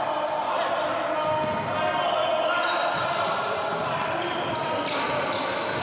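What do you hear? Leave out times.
Basketball bouncing and dribbling on a hardwood gym floor during a game, under indistinct players' voices, all echoing in a large hall.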